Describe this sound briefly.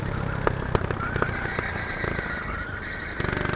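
Go-kart engine running on track, heard from on board the kart as a steady low drone.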